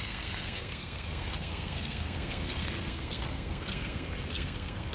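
Steady outdoor background noise with a low rumble, and faint footsteps on a wet dirt road ticking every half second to a second.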